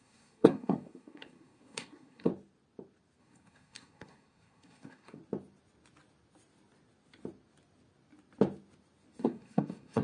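Irregular small clicks and taps of hands fitting wires into a corded drill's plastic trigger switch and handling the opened plastic housing, about a dozen of them, bunched more closely in the last few seconds.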